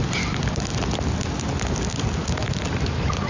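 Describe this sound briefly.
Wood fire crackling in a campfire pit, with irregular sharp snaps throughout.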